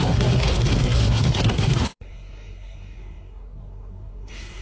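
Car driving on a rain-soaked road, heard from inside: loud, even road and tyre noise with a deep rumble. About two seconds in it cuts off sharply to a much quieter car interior with a low steady hum and faint rain hiss, which grows brighter near the end.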